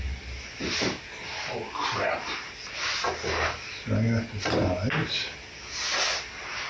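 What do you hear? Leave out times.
Pool cue striking a golf ball used as the cue ball, with golf balls clicking against each other and the cushions.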